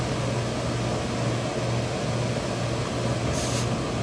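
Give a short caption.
A tailor's iron pressing the folded hem of a suit jacket.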